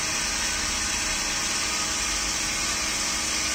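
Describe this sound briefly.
Small high-speed DC motor of a robot's grass cutter running steadily: a constant whine made of several steady tones.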